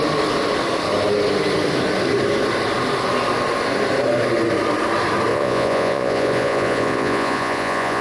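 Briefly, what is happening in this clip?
H0-scale model electric locomotive hauling a train of container wagons over the layout track: a steady running sound without sharp clicks or impacts, blended with the noise of the surrounding room.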